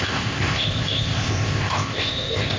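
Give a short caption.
Street traffic rumbles steadily, and a few sharp knocks cut through it.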